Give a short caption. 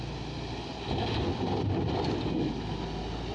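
Hydraulic excavators' diesel engines running under load.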